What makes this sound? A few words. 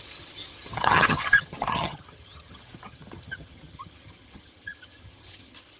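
wild boar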